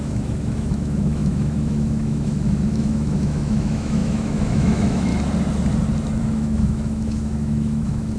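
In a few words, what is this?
wind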